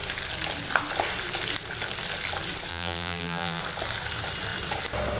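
Garlic cloves and cumin seeds frying in hot oil in a kadai: a steady sizzle with small crackles, and a few light clicks as a wooden spatula stirs them.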